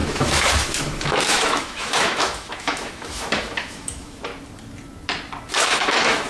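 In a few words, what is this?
paper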